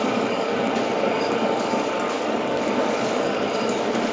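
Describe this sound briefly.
Electric stone chekku oil mill running steadily: its motor-driven pestle grinds groundnuts in a stone mortar, an even mechanical rumble with a faint steady whine.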